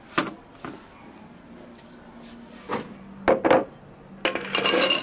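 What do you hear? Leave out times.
Hard clinks and rattles of cups, utensils and containers during cafe drink-making: scattered single clicks.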